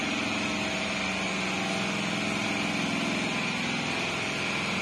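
Motorcycle engine idling steadily, with a steady high-pitched whine alongside it.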